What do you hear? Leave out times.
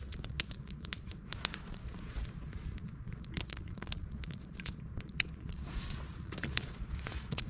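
Small wood campfire of thin sticks crackling, with frequent irregular sharp pops and snaps.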